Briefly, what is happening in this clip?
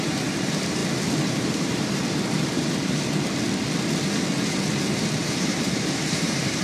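Heavy rain on a moving car and its tyres on the flooded highway, heard from inside the car: a steady, dense rushing noise.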